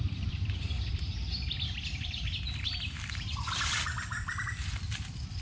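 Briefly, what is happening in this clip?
Birds chirping.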